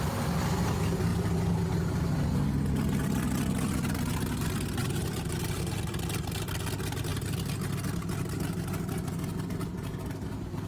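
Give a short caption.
The 1999 Wellcraft Scarab 23's carbureted inboard engine idling steadily at low rpm, freshly started and not yet up to temperature. A hiss rides over the engine for about the first two-thirds.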